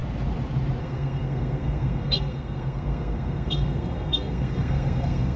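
Steady engine and road noise heard from inside a moving car in city traffic, with three short high-pitched toots about halfway through.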